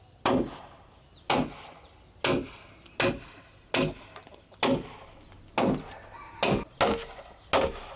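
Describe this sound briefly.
Machete chopping into a green bamboo pole, cutting a notch in it.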